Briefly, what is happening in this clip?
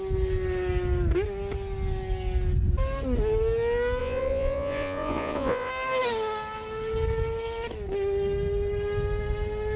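Yamaha R6's 600 cc inline-four sport-bike engine revving hard.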